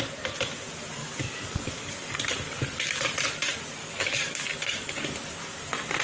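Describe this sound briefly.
Ice cubes clicking and clattering as they are twisted out of a plastic tray and dropped into a glass jug.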